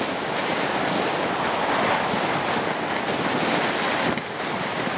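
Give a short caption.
Lockheed Martin C-130J Hercules with its four turboprop engines running as it taxis, a loud, steady roar of engines and propellers.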